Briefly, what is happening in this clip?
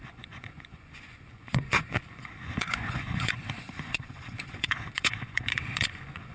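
Wind and water noise on a sportfishing boat, broken by many sharp knocks and thumps as a king salmon is handled aboard.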